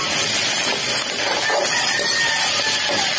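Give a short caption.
Chopped onion and tomato sizzling steadily in hot oil in an aluminium wok, with a metal ladle scraping and knocking against the wok at irregular moments as they are stirred.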